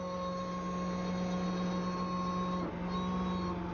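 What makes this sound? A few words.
tractor engine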